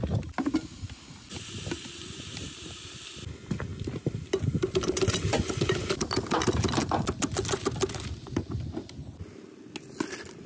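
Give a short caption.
Meat cooking in an Afghan kazan, a cast-aluminium pressure pot on a wood stove.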